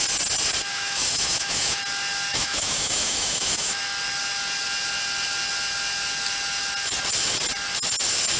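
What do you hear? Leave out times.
Bench belt sander running with a steady motor hum while a workpiece is pressed against the moving belt in repeated passes, each pass a hissing grind.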